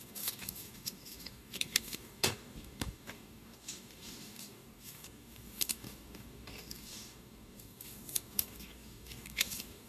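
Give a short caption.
Trading cards being handled and slid into thin plastic sleeves: a faint, irregular run of short rustles, scrapes and clicks of plastic and card stock.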